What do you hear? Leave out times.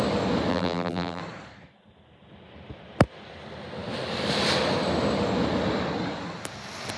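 Semi trucks passing close by on a highway, one after another.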